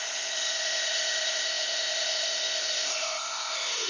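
Metal-cutting bandsaw running through steel exhaust tubing with a steady whine. About three seconds in, the tone lifts slightly as the cut finishes and the load comes off. The saw is then switched off and its motor winds down, pitch falling.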